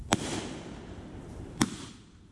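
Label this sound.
fireworks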